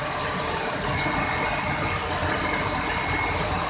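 Steady industrial noise of sugar-mill machinery and venting steam: a low rumble under an even hiss.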